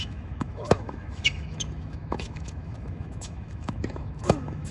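Tennis rally on a hard court: sharp knocks of racket strikes on the ball and ball bounces, the loudest about a second in, with a few short high squeaks of shoes on the court.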